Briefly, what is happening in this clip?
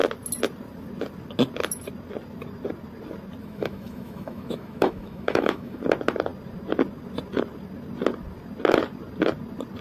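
Close-miked mouth sounds.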